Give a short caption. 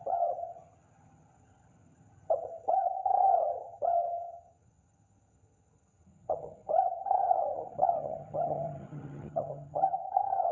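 Spotted dove cooing.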